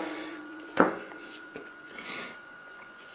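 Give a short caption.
Hand tools (screwdriver, tweezers, soldering iron) knocked down on a hard workbench.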